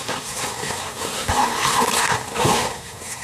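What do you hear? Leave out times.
Cardboard box and plastic packaging being handled during an unboxing: plastic wrap and bags crinkling, with scattered rustles and light knocks of cardboard.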